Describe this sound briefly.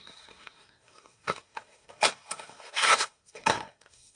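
Small craft scissors snipping the little tabs off a die-cut paper foliage piece.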